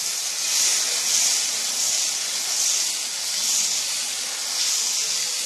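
Dosa batter hissing and sizzling on a hot tawa as it is poured and spread thin with a ladle, a steady hiss that swells and eases slightly with the strokes.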